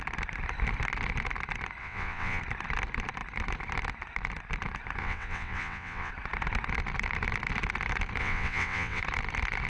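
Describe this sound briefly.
Radio-controlled truck driving over snow, heard from a camera mounted on it: a steady motor whine over a rushing noise of tyres churning snow.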